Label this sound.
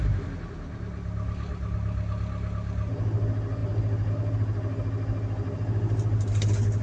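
car engine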